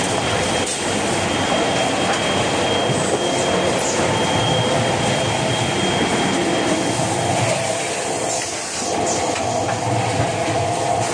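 Toilet paper and kitchen towel roll packaging and wrapping line running, its conveyors and mechanisms clattering steadily. A thin, high steady tone sounds over it and stops about seven seconds in.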